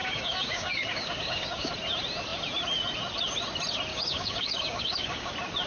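A flock of birds calling all at once: many short chirps and chattering calls overlap in a dense, continuous chorus.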